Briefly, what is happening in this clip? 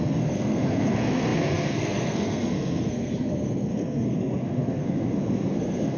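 Ocean surf crashing and washing up a sandy beach: a steady, deep rushing noise that swells louder a few times as bigger waves break.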